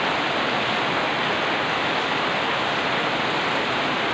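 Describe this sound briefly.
Rain falling steadily, a loud, even hiss with no thunder.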